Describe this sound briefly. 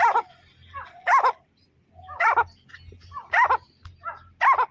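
Female grey francolin calling.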